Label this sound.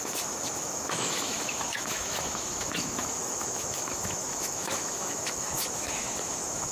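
tennis ball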